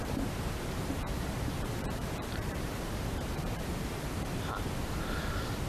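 Steady wind noise on the microphone, a low rumble and hiss, with a few faint rustles.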